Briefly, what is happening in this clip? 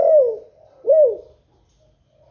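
Spotted dove cooing.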